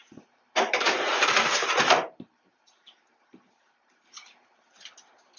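Mistbuster 850 grease-trap impinger, a metal baffle filter, sliding into the metal rails at the bottom of the collector cabinet: a scraping metal-on-metal slide lasting about a second and a half, then a few light taps as it settles.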